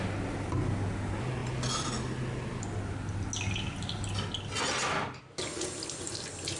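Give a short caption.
Knife blade being washed under a running tap in a stainless steel sink, with a series of short, evenly spaced rubbing strokes as it is scrubbed.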